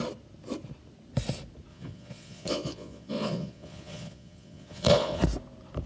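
Handling noise from a hard plastic toy truck body: scattered light clicks, taps and rubs, then one sharp knock about four and a half seconds in.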